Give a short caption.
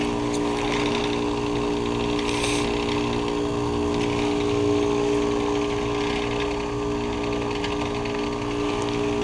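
Outdoor heat pump units running in the cold: a steady compressor hum under a broad hiss and fan rush. One of them is a 2021 Carrier 5-ton heat pump going through its defrost cycle.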